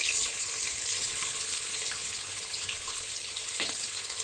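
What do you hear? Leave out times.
Sliced onions sizzling as they drop into hot mustard oil in a pressure cooker, pushed off a plate with a plastic spatula.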